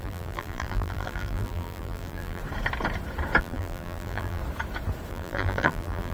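Scattered small clicks and knocks in a few clusters over the low, steady rumble of a Volvo FH truck's diesel engine idling, heard inside the cab.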